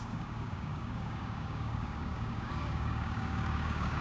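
Low, steady rumble of a motor vehicle engine running, growing louder near the end.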